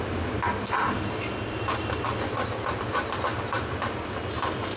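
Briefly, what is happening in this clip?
Chef's knife chopping garlic cloves on a plastic cutting board: irregularly spaced taps of the blade striking the board.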